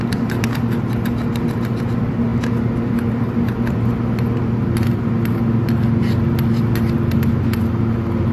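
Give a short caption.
Screwdriver tip scraping and clicking against the metal inside a dust-clogged Maruti Suzuki Omni throttle body, in many short scratchy clicks over a steady background hum.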